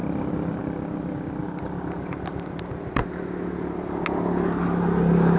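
A motorcycle engine running steadily at low revs, growing louder about four and a half seconds in. Three sharp clicks are heard over it.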